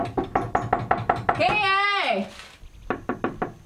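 Knuckles rapping fast on a weathered wooden plank door: a quick run of knocks for the first second and a half, then a second, shorter run near the end. A voice calls out loudly between the two runs.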